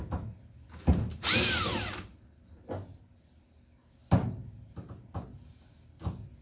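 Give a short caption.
Cordless drill/driver backing out three screws one after another.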